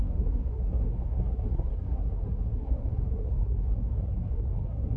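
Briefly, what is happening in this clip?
Beechcraft Bonanza's six-cylinder piston engine idling while the plane taxis, heard from the cockpit as a steady low hum.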